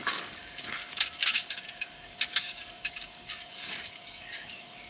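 Scattered light clinks, rattles and rustles of gear being handled while a pop-up hide tent is set up, loudest about a second in.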